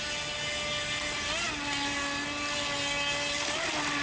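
Radio-controlled model boat's motor running at speed with a steady high whine, its pitch briefly rising and falling about one and a half seconds in and again near the end as the throttle changes, getting louder toward the end.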